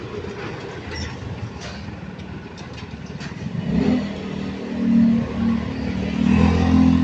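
Street traffic with motorcycle and tricycle engines running. About three and a half seconds in, a nearby engine grows louder with a steady low hum as a minibus and a motorcycle pull past close by.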